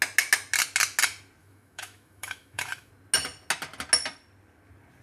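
Metal kitchen utensils clicking and scraping against a steel worktop in quick strokes, in two bursts through the first four and a half seconds, one of them ringing briefly.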